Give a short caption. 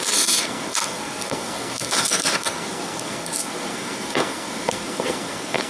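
A person chewing and biting a salami pizza slice close to the microphone: irregular wet mouth clicks and short crackly bursts, with a few sharp louder clicks.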